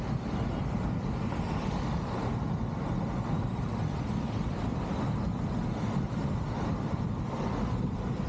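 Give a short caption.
Steady wind and road noise from a moving car, picked up by a camera mounted on the outside of the car: an even, low rush that holds at one level throughout.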